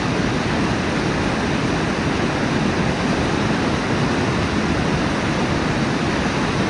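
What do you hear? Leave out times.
Steady rushing of the Brooks River's flowing water, an even noise at a constant level.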